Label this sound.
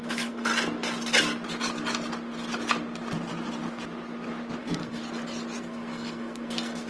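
scraper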